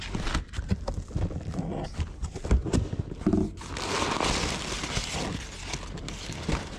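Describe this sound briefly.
Cardboard box and bubble wrap being handled by hand: irregular crinkling, rustling and crackling of plastic wrap and cardboard, with scattered knocks.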